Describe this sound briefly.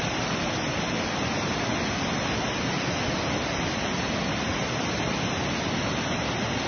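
Amicalola Falls, a tall waterfall cascading down a steep rock face, rushing steadily without change.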